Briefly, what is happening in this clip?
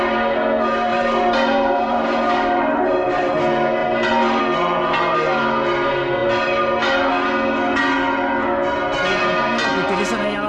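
Large church bells ringing at close range inside the bell tower.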